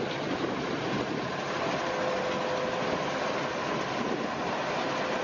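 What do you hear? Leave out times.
Claas Lexion 630 combine harvester running steadily while cutting a standing cereal crop, a dense, even machine noise.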